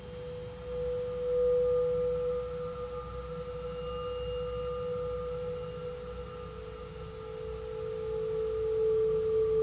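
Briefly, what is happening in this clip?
Crystal singing bowls ringing with long, steady, pure tones at several pitches that overlap and hand over to one another.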